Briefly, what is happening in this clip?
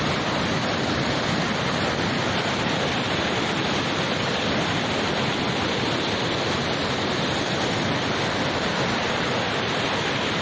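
Muddy floodwater rushing over rocks down a narrow channel: a loud, steady, unbroken rush.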